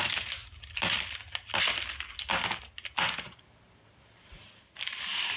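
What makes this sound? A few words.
wrapper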